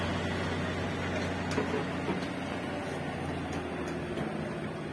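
Heavy haulage truck's diesel engine running steadily as the slow-moving load passes, its low hum slowly fading.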